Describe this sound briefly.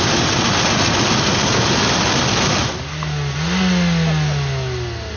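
Mazda 3 four-cylinder engine revving hard during a burnout, its front tyre spinning against the ground.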